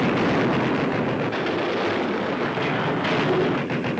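Shipboard anti-aircraft guns firing: a dense, continuous rattle of shots that turns into a rapid, evenly spaced string of shots near the end.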